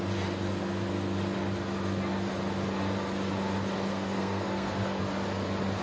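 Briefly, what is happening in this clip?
Self-propelled stump grinder's engine running steadily, with a level, even drone, as the machine is driven into place.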